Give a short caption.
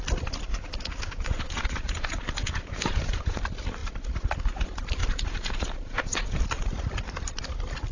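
Chewing and lip-smacking of two people eating soft-bun burgers: a dense, irregular run of wet mouth clicks and smacks.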